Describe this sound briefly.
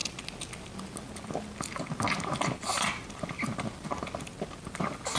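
Chihuahua eating brown rice moistened with meat drippings from a small glass bowl: steady wet chewing and smacking.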